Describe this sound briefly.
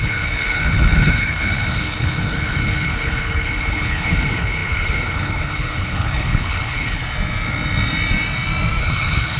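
Electric-powered Ben Buckle vintage RC model plane flying overhead. Its motor and propeller make a steady whine that rises and falls in pitch as it passes, and the fuselage resonates with the motor, which makes it noisy. Wind rumbles on the microphone underneath.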